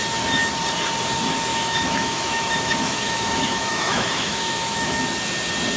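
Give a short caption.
Kongsberg XP cutting table's milling spindle running at 55,000 rpm, a steady whine, as it routes 1-inch Gatorfoam at 500 inches per minute. Under it a steady rushing noise. The whine fades briefly a few times.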